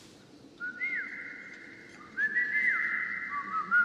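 A person whistling bird-like calls in imitation of a starling. Each note glides up and then holds: a short call about a second in, then a longer run of calls from about halfway through.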